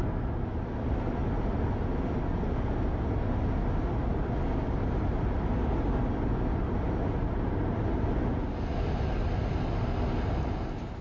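Steady road and wind noise of a car travelling at highway speed, a continuous rumble strongest in the low end.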